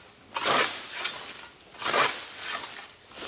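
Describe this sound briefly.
Hand scythe mowing tall grass.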